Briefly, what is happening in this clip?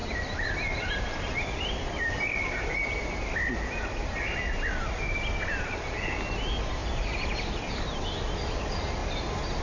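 Steady low rumbling noise on the outdoor nest-camera microphone, with small birds in the surrounding forest chirping and whistling in two spells.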